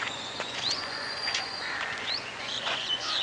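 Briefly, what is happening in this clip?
Birds chirping, faint.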